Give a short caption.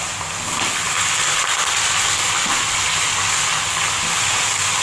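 Hot pan of diced peppers and aromatics sizzling steadily as raw whole shrimp are laid into it one by one.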